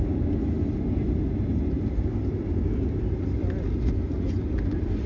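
Cabin noise inside a Boeing 737-900ER taxiing: a steady low rumble from its CFM56 engines at taxi power and the airframe rolling along the taxiway.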